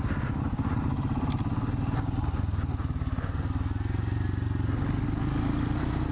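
Royal Enfield Himalayan's 411 cc single-cylinder engine running steadily under way on a dirt track, heard from the rider's seat.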